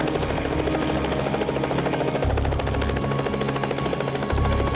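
Helicopter running close by, its rotor blades beating in a fast, even rhythm. A steady high whine sits over the beat.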